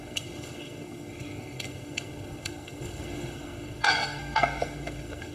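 A glass lid set down on a clay pot: a sudden clatter about three and a half seconds in, then a couple of smaller knocks as it settles, after a few faint taps.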